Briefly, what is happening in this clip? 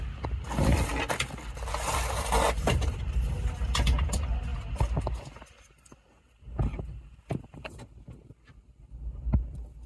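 A person crawling over attic joists and insulation while working a catch pole: irregular rustling and scraping with low handling rumble.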